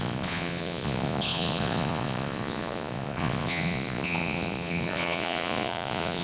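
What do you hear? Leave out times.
Basketball game in a gymnasium: the ball bouncing on the court and many short, high-pitched sneaker squeaks, over the talk and calls of players and spectators, echoing in the large hall.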